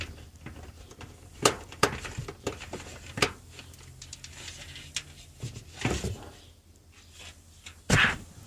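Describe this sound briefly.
Scattered clicks, knocks and scrapes of a screwdriver and plastic parts as the screws come out and the plastic insect screen of an RV roof vent is taken down.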